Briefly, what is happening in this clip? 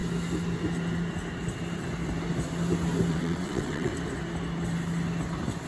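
TTC Toronto Rocket subway train running along open surface track: a steady rumble of steel wheels on rail with a steady low hum.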